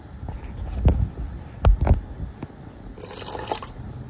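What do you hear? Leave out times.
Water pouring in short spells into a stainless steel mixing bowl, splashing onto the sourdough starter in it.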